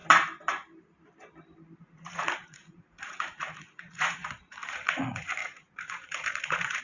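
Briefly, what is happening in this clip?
Irregular sharp clicks, taps and knocks.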